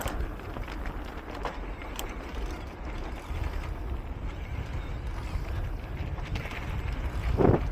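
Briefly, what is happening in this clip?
E-mountain bike ridden along a dirt trail: a steady low rumble from the tyres and the ride, with scattered knocks and rattles over bumps.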